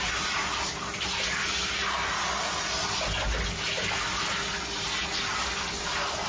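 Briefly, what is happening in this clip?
Handheld shower head spraying water over a dog standing in a bathtub: a steady hiss of spray running off its coat and splashing into the shallow bathwater.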